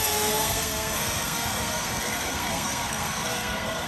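Zip line trolley running along its steel cable with a steady hiss, the highest part of the sound fading about three and a half seconds in as the rider nears the far end.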